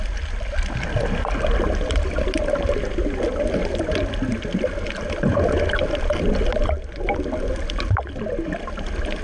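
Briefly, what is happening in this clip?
Underwater sound of a shallow coral reef: a steady low water rumble with many scattered sharp clicks.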